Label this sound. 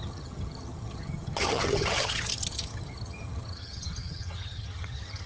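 splash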